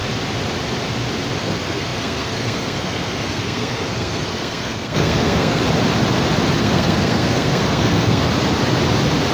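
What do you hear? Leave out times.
Small waterfall and mountain stream rushing steadily over boulders into a pool.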